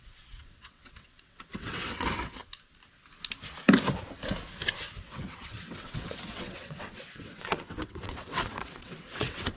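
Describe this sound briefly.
Cardboard shipping box being cut and opened by hand: irregular scraping, rustling and crinkling of cardboard and flaps, with a few sharp knocks.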